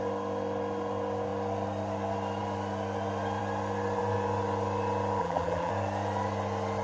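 Belt-driven rig running steadily: an electric drive motor spinning a washing machine universal motor as a generator, giving a constant hum with a faint whine that slowly rises in pitch.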